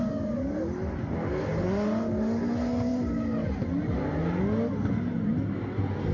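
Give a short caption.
Car engines revved hard over and over during burnouts and donuts.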